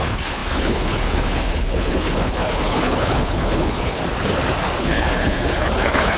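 Wind buffeting the camera microphone over the rush of churning sea water alongside a moving sport-fishing boat.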